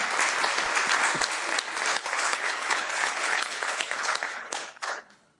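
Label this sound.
applause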